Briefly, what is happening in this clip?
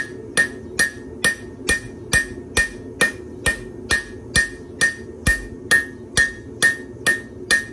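Hand hammer forging red-hot leaf-spring steel on an anvil.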